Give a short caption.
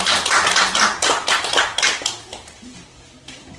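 Small audience applauding.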